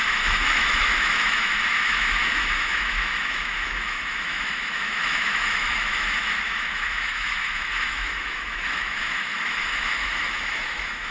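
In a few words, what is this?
wind noise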